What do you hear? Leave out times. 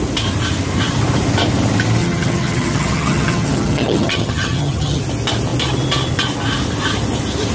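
Metal spatula scraping and clanking against a large iron wok as fried rice is tossed and stir-fried, over a steady sizzle.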